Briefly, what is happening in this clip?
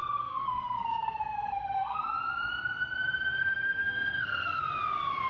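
Emergency vehicle siren wailing: each cycle jumps up quickly.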